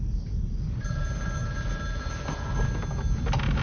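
A telephone ringing: one ring of about two and a half seconds, starting about a second in and stopping shortly before the end.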